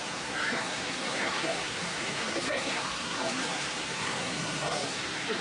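Background chatter of other people's voices over a steady hiss of ambient noise, with no close voice.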